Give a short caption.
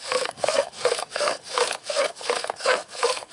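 Bow drill in steady use.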